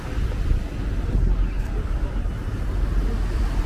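City street ambience: traffic noise with a steady low rumble and no distinct events.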